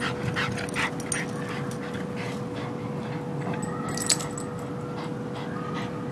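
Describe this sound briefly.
A Boston terrier and a small black dog playing rough, making dog play noises amid scuffling in dirt and wood chips.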